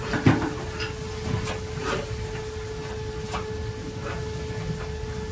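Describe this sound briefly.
Oil painting in progress: light taps and knocks of a brush working a canvas on a wooden easel.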